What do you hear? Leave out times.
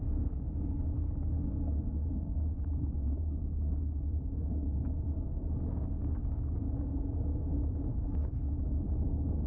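Steady low rumble of wind buffeting a GoPro Hero 5 Session's microphone on a moving road bicycle.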